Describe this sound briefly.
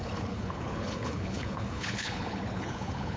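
Small submersible water pump running in a bucket as the cooling pump for a K40 laser cutter, with a low steady hum and water pouring and splashing back into the bucket from the hose.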